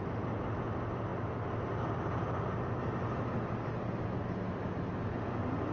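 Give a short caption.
Diesel locomotive engine idling with a steady low hum.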